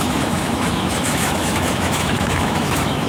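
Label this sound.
footsteps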